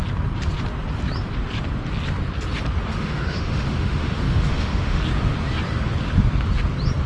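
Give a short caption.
Wind buffeting a handheld camera's microphone with an uneven low rumble while walking outdoors, with many short high chirps from small birds scattered throughout.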